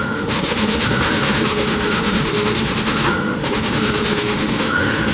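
A craft sponge rubbing ink onto embossed cardstock: a soft, scratchy rasp of quick repeated strokes, with a brief pause a little past halfway.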